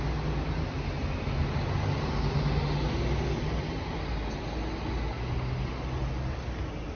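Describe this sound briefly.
Street traffic: an articulated city bus and cars driving past, with a steady engine hum and tyre noise.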